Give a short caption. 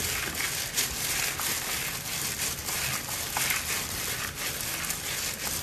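Gloved hand kneading sliced raw beef in a bowl: the thin plastic glove crinkling and the wet meat squishing, in an irregular run of small rustles and clicks.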